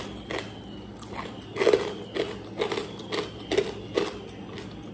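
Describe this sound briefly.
Close-up eating sounds: a mouthful of rice and dal chewed with crisp crunching, in two long bouts of quick chews with a pause between them.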